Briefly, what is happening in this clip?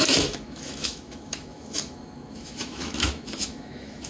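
Cardboard box flaps and packing being opened and handled: rustling and scraping of cardboard and paper in several bursts.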